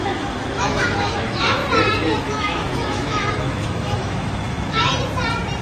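Children's voices: high-pitched chatter and calls, in two spells, about a second in and again near the end.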